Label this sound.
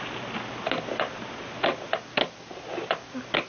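coin bank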